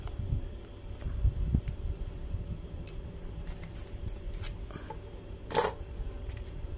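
Scissors cutting the corner off a plastic sachet of sweetened condensed milk: a few light clicks and handling sounds, then one short sharp snip about five and a half seconds in. A steady low hum runs underneath.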